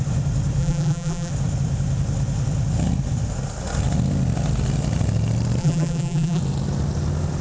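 Sports car engine idling, then pulling away and bogging almost to a stall about three and a half seconds in. The engine catches and revs up as the car drives off.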